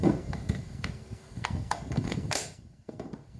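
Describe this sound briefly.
Plastic cordless-tool battery packs being handled and fitted onto the tools: a series of plastic clicks, knocks and rattles.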